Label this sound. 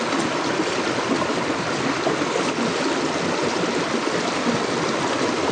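stream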